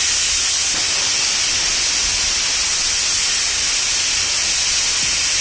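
Stovetop pressure cooker hissing steadily as steam escapes at the vent around its whistle weight.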